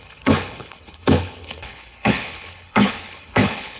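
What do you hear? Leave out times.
Dry sticks being broken up for firewood.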